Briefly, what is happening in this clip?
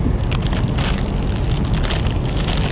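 Plastic zip-lock bag and soft-plastic lure packets crinkling and rustling as they are handled and tipped out.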